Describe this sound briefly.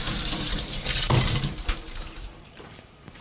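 Kitchen faucet water running through a fine mesh strainer of lentils as they are rinsed, splashing into a stainless steel sink.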